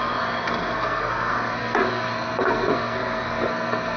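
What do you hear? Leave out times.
Screwdriver working the screws out of an air-conditioner condensing unit's sheet-metal control-panel cover: scattered clicks and scrapes of the tool on the screws and metal.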